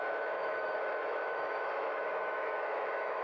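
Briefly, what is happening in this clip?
Sound decoders (SoundTraxx Tsunami) in model diesel locomotives playing a steady diesel engine drone with a high, even whine through their small onboard speakers as the train rolls past.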